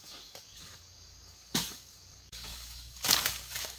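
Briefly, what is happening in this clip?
Rustling and crackling of dry leaves and brush being pushed through and stepped on, with scattered sharp snaps.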